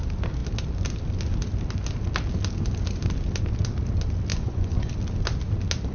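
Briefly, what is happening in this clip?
Wood fire crackling in a fireplace: irregular sharp pops and snaps over a steady low rumble of the flames.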